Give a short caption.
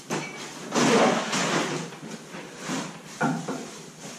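Scattered knocks and thumps of a plastic box and gear being shoved up into a wooden loft from a ladder.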